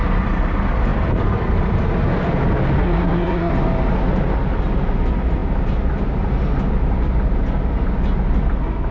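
Scania G410 truck's diesel engine running under way, a steady low drone with road and traffic noise and faint scattered ticks.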